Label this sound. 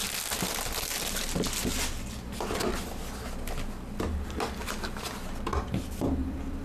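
plastic wrapping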